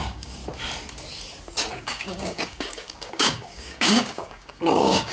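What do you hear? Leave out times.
A woman's muffled whimpering and gasping cries, her mouth held shut by a gloved hand as water is forced on her.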